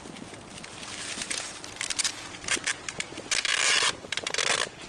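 Tape being pulled off the roll: quiet at first, then a run of short rips from about two seconds in and a longer rip of about half a second a little past the middle, as bubble wrap is taped on snugly.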